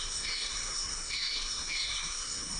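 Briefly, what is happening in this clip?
Many insects stridulating in a steady, high-pitched drone.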